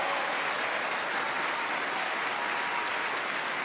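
Large audience applauding steadily, many hands clapping together.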